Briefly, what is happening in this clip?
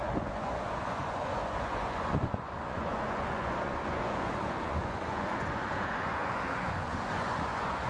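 Twin-engine jet airliners landing, heard from beside the runway.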